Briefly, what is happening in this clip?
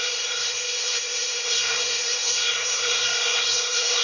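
Handheld Dremel-type rotary tool running at high speed, its bit grinding into the wood of a carving with a steady whine.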